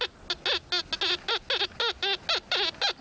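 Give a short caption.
TX 850 metal detector's audio signalling a target under the sand.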